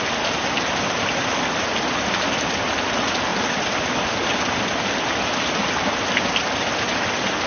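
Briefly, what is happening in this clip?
Steady rain falling: an even hiss with scattered faint drop ticks.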